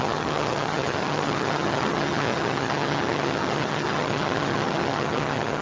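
A fast river rushing with whitewater, heard as a steady, even rush. The river is running high and muddy, blown out and unfishable.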